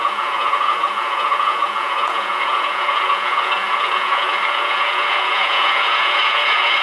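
An ESU LokSound Essential sound decoder in a model EMD GP9 diesel plays the prime mover's start-up and engine sound through the locomotive's small onboard speaker. The engine sound is steady and slowly grows louder, with one faint click about two seconds in.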